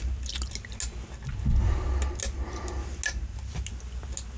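Steel lock pick working the pins of a pin-tumbler challenge lock under tension, with a handful of sharp, irregular clicks as the pins lodge into place, the loudest about a second in. A dull low bump of handling comes just before the two-second mark.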